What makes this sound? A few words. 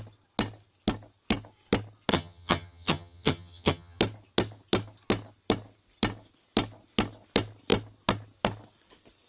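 chopping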